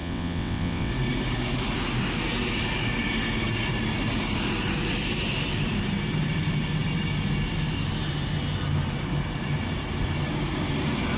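Avanti West Coast Class 390 Pendolino electric train running along the platform: a steady rumble of wheels on rails and traction noise. Two brief high hisses come about one and a half and four and a half seconds in.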